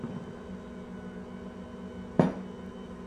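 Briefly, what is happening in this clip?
A plastic measuring cup scooping flour and knocking against the mixing bowls, giving a few sharp clicks.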